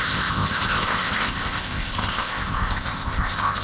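Gasoline pouring in a steady trickle from a gas can's spout into the fuel tank of a Generac GP6500 portable generator.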